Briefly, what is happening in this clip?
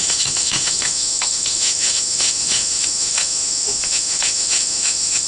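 Steady high chirring of insects.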